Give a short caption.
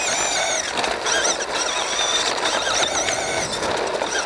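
Tamiya Lunch Box RC truck's electric motor and gearbox whining as it drives, the pitch rising and falling with the throttle, picked up by a camera mounted on the truck.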